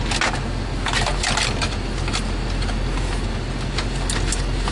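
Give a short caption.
Irregular clicks, knocks and rattles of plastic wiring-harness plugs and the metal case of a car radio head unit being handled and connected, over a steady low hum.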